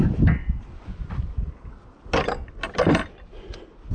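Footsteps and the rustle and crackle of plants brushing past while pushing through overgrown undergrowth, with two loud sharp crackles about two and a half and three seconds in.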